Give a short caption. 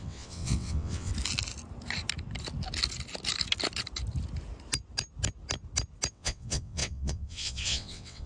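Metal pick scraping and prying through gritty soil and gravel around an amethyst crystal, with many small clicks and scratches of grit and pebbles, and now and then a heavier dull rub as the tool pushes the dirt.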